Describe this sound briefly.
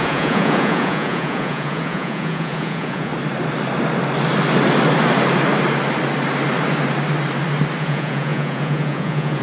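Small waves breaking and washing up a sandy beach.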